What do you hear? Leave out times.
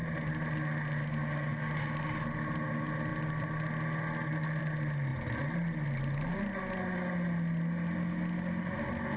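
Alfa Romeo 155 race car's engine heard from inside its stripped, roll-caged cockpit, running hard at high revs on track.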